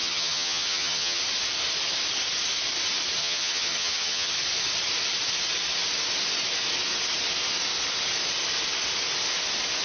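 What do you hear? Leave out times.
Glassblower's gas torch flame hissing steadily as it heats a glass frit and seal.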